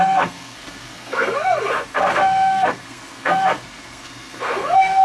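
Stepper motors of a homemade CNC router whining as the gantry is jogged in short keyboard-driven moves. Each move's whine rises in pitch as the motors speed up and falls as they stop: four short moves, then a longer one near the end that rises and holds a steady pitch.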